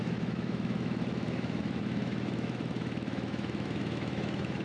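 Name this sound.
lawn mower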